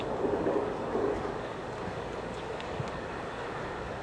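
Steady outdoor background noise with wind on the microphone and a few faint, scattered knocks.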